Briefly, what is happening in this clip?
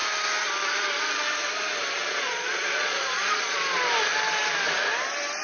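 Chainsaw cutting into a log, its engine note sagging and picking up again as it works through the wood.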